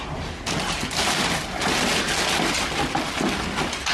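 Clear plastic packaging bag crinkling and rustling in irregular bursts as a boxed infant car seat wrapped in it is handled.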